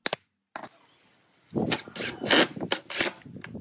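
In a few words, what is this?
nail gun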